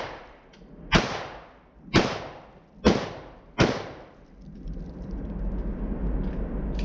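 Five gunshots from a .22 Magnum, fired about a second apart with the last two closer together. Each is a sharp crack with a short echo.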